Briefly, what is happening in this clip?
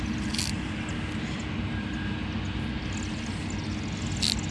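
A steady low mechanical drone with a constant hum, like a distant engine or machine.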